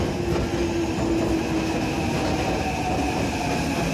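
Tokyo Metro 03 series subway train pulling into the platform: wheels rumbling over the rails under a steady motor whine that sinks slightly in pitch as the train slows.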